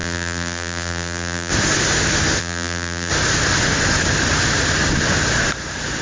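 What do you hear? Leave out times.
Wooden riverboat's engine running steadily underway, with water rushing past the hull and wind on the microphone.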